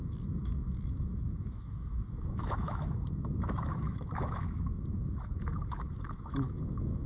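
Hooked peacock bass thrashing at the surface beside a kayak: a run of irregular splashes from about two and a half seconds in until near the end, over a steady low rumble of wind on the microphone.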